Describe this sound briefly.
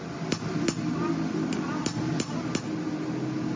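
A hammer strikes a steel drift over and over, driving a self-starter's bush bearing through a fixture on a steel block. The strikes are sharp, metallic and irregular, often coming in quick pairs, about fourteen in all.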